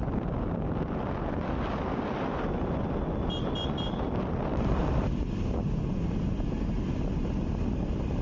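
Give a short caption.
Motor scooter on the move: a steady engine hum.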